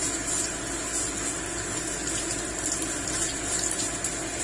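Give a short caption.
A steady hum, with faint light crackles from spaghetti and pesto frying in a nonstick pan over a gas burner.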